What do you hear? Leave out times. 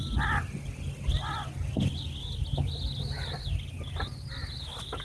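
Steady high-pitched insect chorus in the background. A few sudden bumps and rustles break through it.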